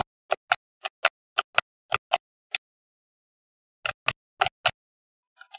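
Small magnetic balls clicking sharply into place, often in quick pairs. There is a run of clicks, a pause of over a second, four more clicks, then a brief rattle of balls near the end.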